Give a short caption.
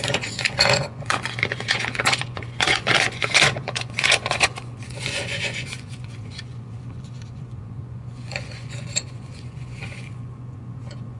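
Plastic pouch and crumpled paper towel crinkling and rustling as they are handled and unwrapped.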